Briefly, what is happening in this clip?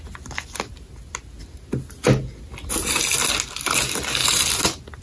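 Plastic packaging crinkling, rustling and tearing as hands open bags around graded coin slabs and a poly mailer. Scattered sharp clicks of handled hard plastic are heard.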